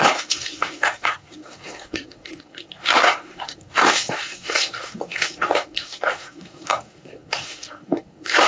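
Nike Vapor Grip 3 goalkeeper gloves scrunching and rubbing as the gloved hands flex open and clench into fists: a string of irregular crunchy scrunches, with a strong one about three seconds in.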